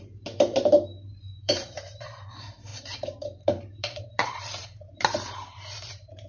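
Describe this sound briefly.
Steel spoon clinking and scraping against a stainless steel bowl as cut apple pieces are scooped and tipped into a plastic blender jar: an irregular run of short clatters.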